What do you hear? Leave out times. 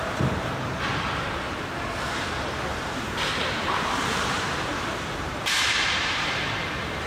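Ice hockey rink noise heard from beside the boards.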